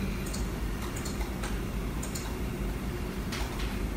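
Fingers tapping on a smartphone's glass touchscreen while typing: a scatter of faint, light, irregular clicks, several in quick succession, over a low steady hum.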